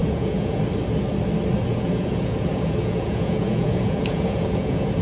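Steady low background rumble in a small room, with one faint click about four seconds in.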